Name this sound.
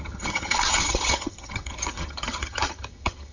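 blister packaging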